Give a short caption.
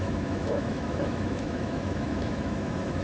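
Chicken, potatoes and carrots sizzling in sauce in a frying pan, with a dozen or so sharp clicks of a spatula against the pan as it is stirred, over a steady hum.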